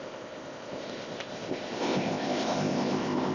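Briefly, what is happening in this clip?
Heavy shorebreak surf.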